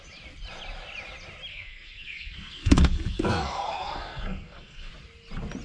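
Songbirds chirping in the dawn chorus, many short quick calls overlapping. About two and a half seconds in there is a loud thump and rustle from handling.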